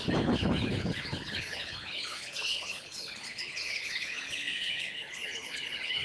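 White-rumped shamas singing together in a songbird contest, a dense, unbroken mix of quick whistles and chattering phrases. A brief burst of loud low noise comes about half a second in.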